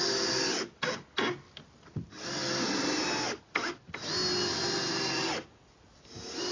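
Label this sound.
cordless drill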